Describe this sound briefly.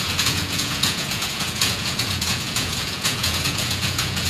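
Many computer keyboards being typed on at once, a dense, continuous clatter of key clicks over a low steady hum.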